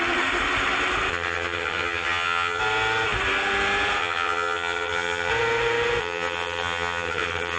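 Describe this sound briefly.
Racing sportbike engine heard from on board at high revs, its note rising under acceleration and falling under braking, with quick gear changes breaking the pitch several times. A steady rush of wind runs underneath.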